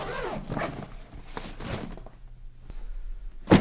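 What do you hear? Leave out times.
Zipper on a nylon duffel bag being drawn open with fabric rustling.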